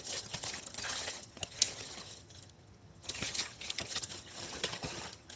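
Plastic outer sleeve of an LP album box crinkling and rustling as it is handled, in two stretches of about two seconds each.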